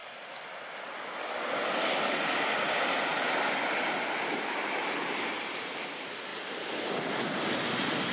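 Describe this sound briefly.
Large ocean surf breaking and washing in, a steady rush of water.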